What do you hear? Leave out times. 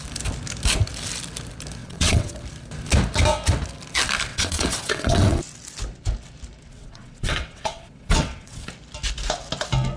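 Food preparation.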